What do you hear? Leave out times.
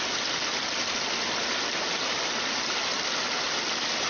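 Steady rushing of running water.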